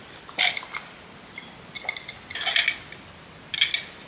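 A clear drinking glass and its straw clinking faintly a few times, short light taps with a slight ring, over near silence.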